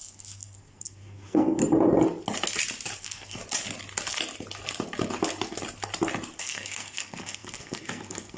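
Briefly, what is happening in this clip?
A spoon stirring chocolate chips into thick ricotta cream in a mixing bowl: many irregular soft scrapes and clicks against the bowl.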